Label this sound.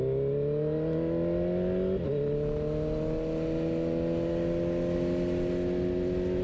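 motorcycle engine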